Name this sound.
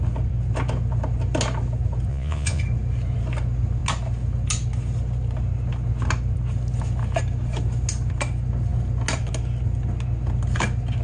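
metal bracket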